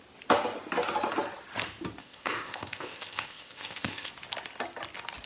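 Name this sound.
slime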